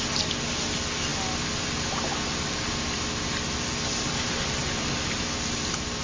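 Wooden canoe paddles stroking and dripping in river water beside a small wooden skiff, heard as a steady, even hiss with a few faint clicks.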